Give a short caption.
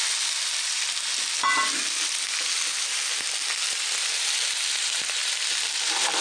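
Lamb chops frying in oil in a non-stick pan, a steady high sizzle.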